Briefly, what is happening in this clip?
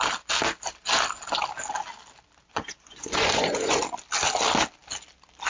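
A mail package torn open by hand, its packaging crackling and ripping in irregular bursts with short pauses.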